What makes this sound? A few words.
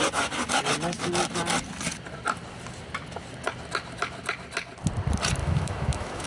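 hand saw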